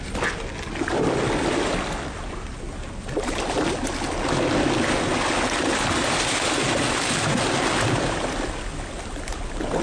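Hooked fish thrashing at the pond surface, churning and splashing the water in spells, heaviest in the middle.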